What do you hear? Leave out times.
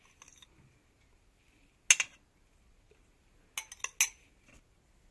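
Metal spoon clinking against a glass bowl and a metal serving tray while saffron rice is spooned out.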